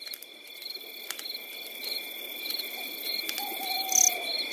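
Nighttime-style nature ambience of insects, like crickets, chirring steadily in high pulsing trills, fading up gradually. A short falling call comes in a little before the end, with a couple of brief high chirps.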